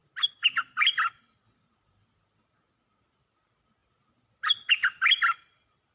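Merbah lekir bulbul calling: two short, bright phrases of about four quick notes each, about four seconds apart.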